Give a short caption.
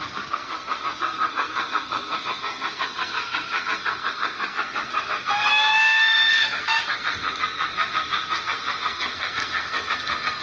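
Sound-fitted Dapol OO-gauge Mogul model locomotive, its DCC sound decoder playing steam locomotive sounds through its speakers.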